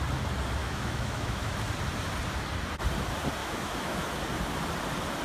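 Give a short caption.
Steady rush of fast, churning floodwater from the Truckee River running at flood stage.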